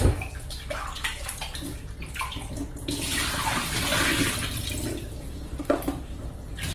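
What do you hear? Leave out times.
Kitchen tap running steadily into a stainless steel bowl of blanched napa cabbage leaves, cooling them in cold water.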